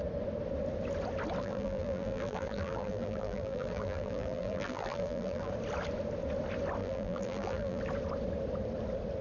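Small drips and plops of water landing on a lake surface at irregular intervals, with one louder plop about four and a half seconds in, over a steady low hum.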